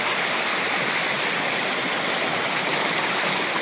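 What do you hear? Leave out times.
Stream water rushing and churning over rocks in a small cascade of whitewater.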